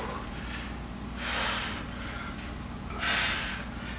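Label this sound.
breathing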